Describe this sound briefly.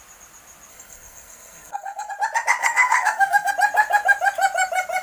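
Asian palm civet in heat giving its mating call.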